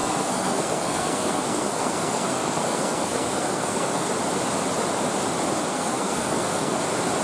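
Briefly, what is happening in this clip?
Whitewater of the Krimmler Ache mountain river rushing over boulders, with the Krimml Waterfalls crashing down. A loud, steady rush of water throughout, with no break or change.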